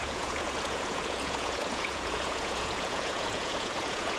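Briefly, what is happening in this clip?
Small rocky creek running over stones, a steady rush of water.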